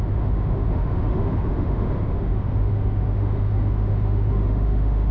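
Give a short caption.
Semi-truck engine drone and tyre-and-road noise heard inside the cab while cruising at highway speed.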